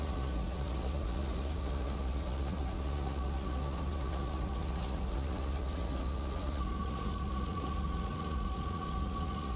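Wheat thresher running steadily, a loud continuous machine drone with an even low pulse and a steady whine, as threshed grain pours from its outlet chute.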